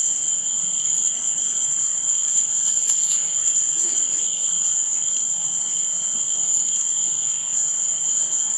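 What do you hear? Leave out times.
Night insect chorus: crickets trilling continuously in two steady high-pitched bands, with short, regular chirps from another insect over them.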